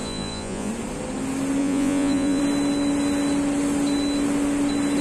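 Electric convection oven starting up: a short touch-panel beep at the very start, then the fan motor kicks in about a second in, its hum gliding up briefly as it spins up and then holding steady.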